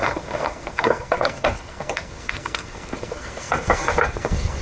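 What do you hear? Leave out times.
A screwdriver backing small screws out of a metal mixer case: irregular metal clicks, scrapes and rattles of screws and tools on the workbench.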